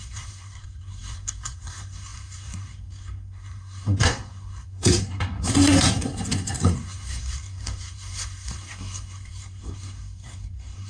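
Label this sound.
sewing machine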